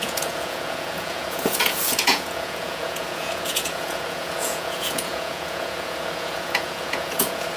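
Metal woodworking clamps clattering and clinking as they are handled and picked from a pile on the workbench, with scattered sharp clicks and knocks, over a steady faint hum.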